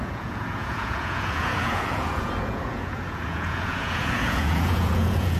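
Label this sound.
car traffic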